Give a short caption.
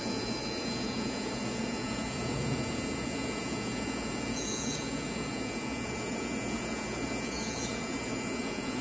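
Industrial machinery running steadily, a constant whir and hiss with several steady whining tones.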